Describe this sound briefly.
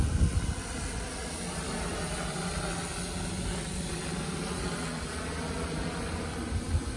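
Carbon-fibre hexacopter with a DJI E2000 propulsion system, its six propellers humming steadily in flight, the pitch of the hum sweeping as it passes close overhead.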